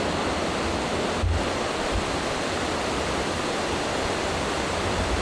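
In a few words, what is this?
stream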